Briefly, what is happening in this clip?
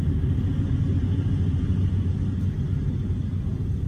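Steady low rumble of a moving passenger train heard from inside the coach.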